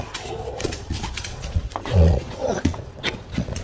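Boston terriers making low, rough animal noises as they press at a sliding door. A few short, sharp knocks come from the glass sliding door, which is held shut by its bottom lock.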